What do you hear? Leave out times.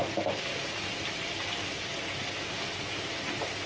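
Freshly added sliced onions sizzling steadily in hot fat in a pan as a wooden spoon stirs them.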